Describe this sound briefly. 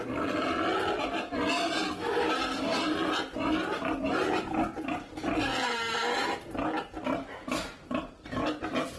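Pigs squealing at feeding time, loud and nearly continuous, rising and falling in pitch with short breaks.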